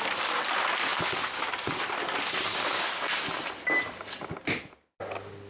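Large printed paper sheets rustling and crackling as they are handled, with a few sharper ticks and snaps. The sound stops abruptly about five seconds in and gives way to a quiet room with a faint steady hum.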